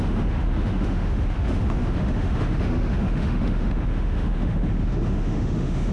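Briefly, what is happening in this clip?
Narrow-gauge train led by a ZDM 3 diesel locomotive running: a loud, steady rumble that does not let up.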